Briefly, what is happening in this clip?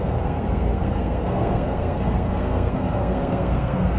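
Keikyu New 1000 series electric train under way, heard from inside the passenger car. The Toshiba IGBT-VVVF inverter and traction motors give a whine that slowly rises in pitch as the train gathers speed, over a steady rumble of wheels on rail.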